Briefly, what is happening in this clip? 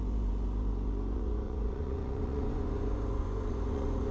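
BMW R 1250 GS boxer-twin engine running on the move.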